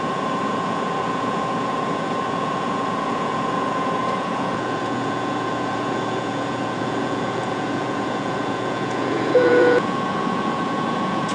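Steady airliner flight-deck noise in flight: a constant rush of airflow and avionics fans with a faint steady whine, and a short beep about nine and a half seconds in.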